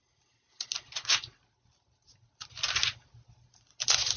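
Paper pages being turned, in three short rustles: a Bible being leafed through to find a passage.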